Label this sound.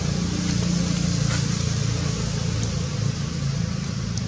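vehicle engine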